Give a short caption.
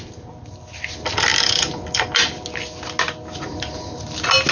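Scattered metal clicks and clinks from a steel screw-type bushing press and a ratchet being worked on a suspension knuckle.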